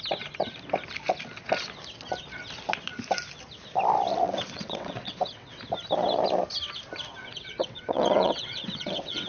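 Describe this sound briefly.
A crowd of newly hatched chicks peeping shrilly and continuously.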